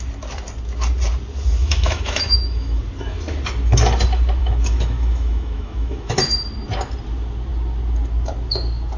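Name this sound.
phone repair tools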